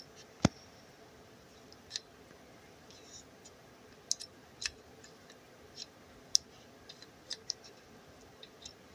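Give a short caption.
Small push-buttons on a Soviet vacuum fluorescent tube clock pressed over and over to set the time: faint, sharp clicks at irregular intervals, some in quick pairs.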